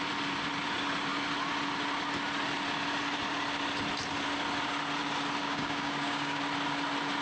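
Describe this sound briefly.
Fire engine's diesel engine running with a steady drone, growing gradually louder as the engine pulls forward and rolls past.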